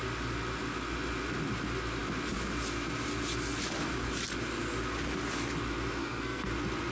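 Steady room hum, like a fan or air conditioner, with a few faint rustles and clicks in the middle and one soft knock near the end, as a block-heeled patent ankle boot is set down on carpet.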